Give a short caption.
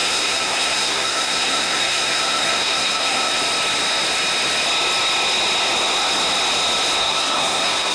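F-35A Lightning II's Pratt & Whitney F135 turbofan running at ground idle: a steady rushing noise with a high whine.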